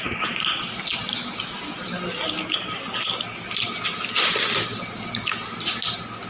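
Crusty kubos flatbread being torn and chewed close to the microphone: irregular sharp crackles and crunches over a low steady background.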